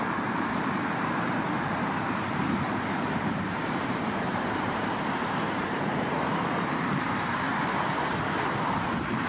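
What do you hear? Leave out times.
Steady road traffic noise on a street, with the rush of passing vehicles swelling louder a few times.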